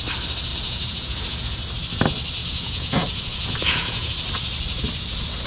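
A steady, high chorus of insects chirring outdoors, with a few soft knocks and rubs from hands pressing a vinyl sticker onto a plastic kayak hull.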